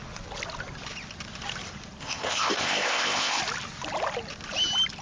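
A hooked paddlefish splashing and thrashing at the water's surface right beside the boat hull, with one big splash about two and a half seconds in that lasts about a second.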